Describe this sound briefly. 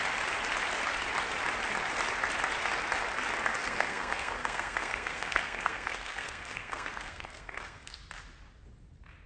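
Concert-hall audience applauding.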